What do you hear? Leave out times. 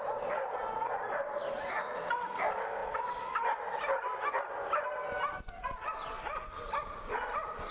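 Several small dogs barking and yipping over one another without a break.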